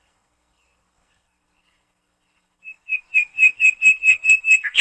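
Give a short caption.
Kitchen knife work on a plastic cutting board: a cleaver scraping across the board a few times.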